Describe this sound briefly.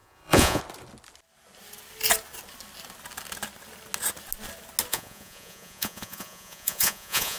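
Scissors cutting and tearing a black plastic mailing bag wrapped in clear tape.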